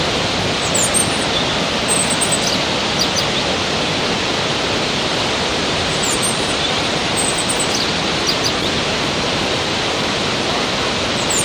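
Large waterfall and rapids, a steady, dense rushing of water, with faint high chirps now and then.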